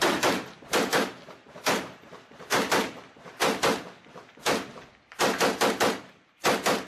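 Automatic gunfire in short bursts of two to four shots, about one burst every second, eight bursts in all.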